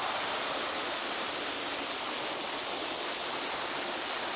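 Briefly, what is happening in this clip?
Istobal M'Nex 25 car wash spraying water over a car, a steady hiss of spray.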